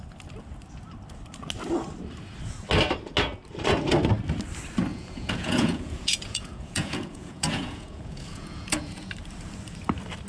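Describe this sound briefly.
A run of irregular knocks, scrapes and clatters from hands at work at a camp fire: cutlery on a metal plate, and pine cones handled in a steel tin.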